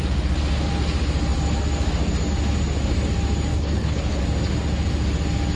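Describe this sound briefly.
A fishing boat's engine running steadily under way: a continuous low drone with a steady hum above it.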